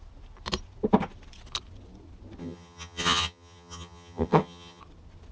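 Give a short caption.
Metal parts of a greasy CV joint being handled and pulled apart.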